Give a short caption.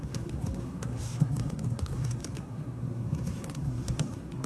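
Typing on a computer keyboard: faint, irregular runs of keystrokes as terminal commands are entered.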